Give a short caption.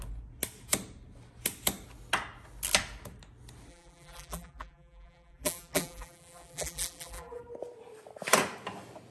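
Ratchet wrench clicking in quick runs of strokes with short pauses, tightening the front wheel axle and brake caliper bolts on a motorcycle.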